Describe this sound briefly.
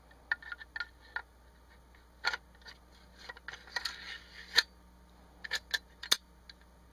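Metal clicks and scraping of a Smith & Wesson M&P15 Sport AR-15's bolt carrier group being slid into the upper receiver during reassembly: a series of sharp clicks.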